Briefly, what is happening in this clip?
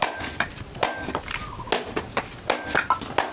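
Handmade cleaver, forged from a disc-plough blade, chopping a green bamboo pole on a wooden block.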